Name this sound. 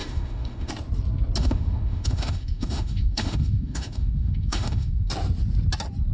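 hand tool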